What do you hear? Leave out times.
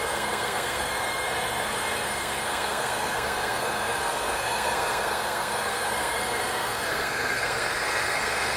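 Electric heat gun running steadily, its fan blowing hot air with a low hum underneath, as it shrinks heat-shrink tubing over a crimped wire splice to seal it watertight.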